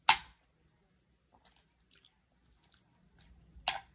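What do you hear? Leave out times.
Metal spoon and fork clinking and scraping against a plate while eating, in sharp ringing strikes.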